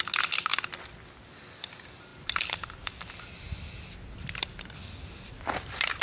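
Aerosol can of Krylon spray paint in use: its mixing ball rattles in three short bouts of shaking, with brief hissing sprays between them, the longest about three seconds in.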